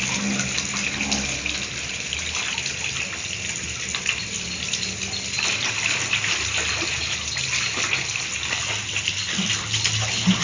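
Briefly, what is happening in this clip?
Water sloshing and splashing in a large metal basin as a toddler swishes and slaps it with his hands, a continuous wash with many small splashes.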